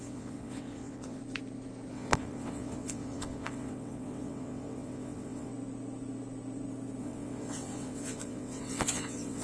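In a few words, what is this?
camera lens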